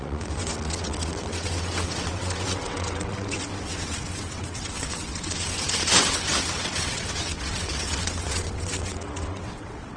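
Footsteps walking along a concrete footpath over a low, steady rumble of distant traffic, with a brief louder hiss about six seconds in.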